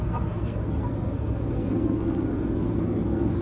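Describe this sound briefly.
Steady low drone inside the cabin of an Airbus A330-223 on the ground, from its Pratt & Whitney PW4000 engines at idle.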